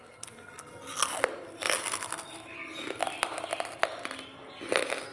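Close-miked biting and chewing of dry charcoal lumps. Sharp crunches begin about a second in and repeat several times, with quieter chewing between them.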